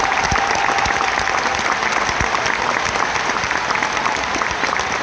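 Large stadium crowd applauding at length after a farewell speech, with a regular clapping beat of about four claps a second running through the applause.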